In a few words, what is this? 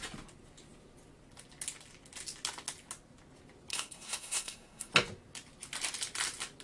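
plastic wrapper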